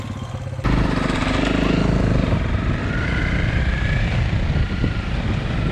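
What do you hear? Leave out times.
Vehicle engine running.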